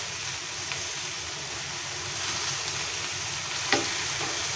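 Pechay (bok choy) stir-frying in a nonstick pan, a steady sizzle, with a couple of light knocks near the end.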